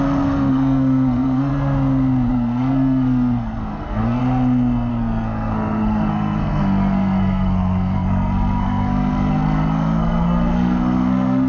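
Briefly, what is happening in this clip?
Suzuki SV 90° V-twin motorcycle engine at speed on a track lap, its pitch climbing and stepping with gear changes.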